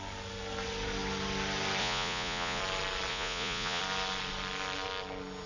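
Radio-controlled model helicopter flying, its rotor and motor giving a steady whine with a rushing swell of rotor noise that drops away sharply about five seconds in.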